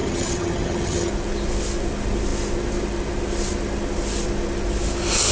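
Screwdriver turning a screw into an amplifier's sheet-metal cover: a faint scrape with each twist, about once a second, over a steady low hum. A louder scrape near the end.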